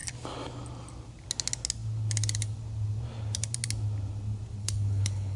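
Quick runs of small metallic clicks and ticks from handling steel valve stems and the setting fixture of a valve-guide comparator gauge, with a few single clicks later. A steady low hum comes in about one and a half seconds in.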